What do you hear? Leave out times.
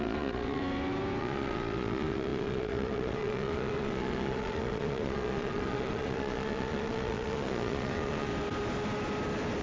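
Kawasaki Ninja ZX-10R inline-four engine accelerating hard through the gears, its pitch climbing in steps with each upshift.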